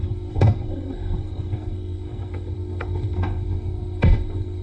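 Handling noise: a few scattered knocks and clicks, the sharpest and loudest about four seconds in, over a steady low electrical hum.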